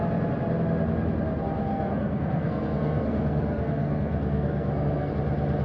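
Diesel locomotive engine running steadily at a constant pitch, with no change in level.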